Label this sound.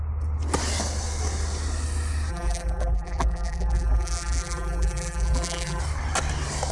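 skateboard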